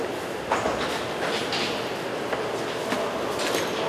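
A steady rushing background noise, with a few faint clicks and knocks scattered through it.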